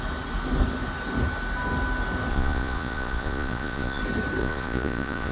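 A GWR Intercity Express Train standing at the platform, giving a steady high-pitched whine over a low, uneven rumble. A second, lower tone joins briefly about one and a half seconds in.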